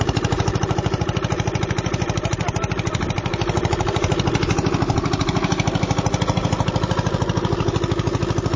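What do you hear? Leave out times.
Small inboard engine of a wooden river boat running steadily and loudly, close by.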